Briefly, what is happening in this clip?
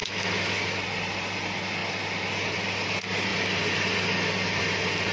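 Steady electric hum with an even hiss of air from a grease oil-separation test apparatus and the air pump feeding its pressure system.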